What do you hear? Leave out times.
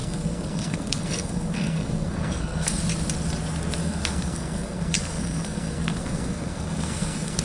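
Fish sizzling and crackling on a grill over a briquette fire, a dense run of small pops and ticks, over a steady low hum.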